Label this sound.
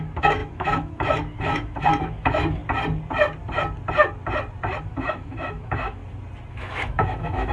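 rasp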